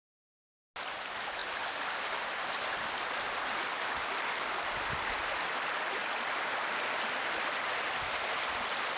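Steady rush of a flowing stream, cutting in abruptly about a second in.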